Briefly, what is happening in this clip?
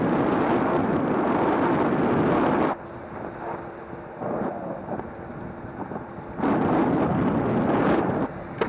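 Wind buffeting the camera microphone on a moving e-scooter, with road and traffic noise underneath.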